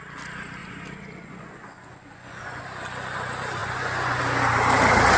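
A motor vehicle engine running, growing steadily louder over the last few seconds.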